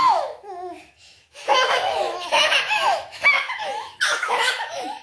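A baby laughing in repeated bursts, with a short pause a little over half a second in, mixed with other laughter from people around him.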